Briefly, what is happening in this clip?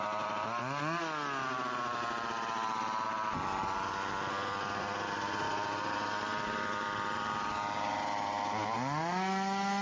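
1970s McCulloch Pro Mac 1010 two-stroke chainsaw running at full throttle while ripping a large log lengthwise, its engine pitch sagging under load and picking back up again and again.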